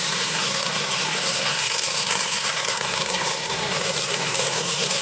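Monster truck's engine running steadily at low revs, a deep even drone, over a steady hiss.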